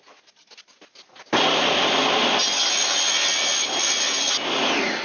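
Table saw ripping a long softwood board: the cut starts abruptly about a second in and runs for about four seconds, loudest in the middle, before stopping.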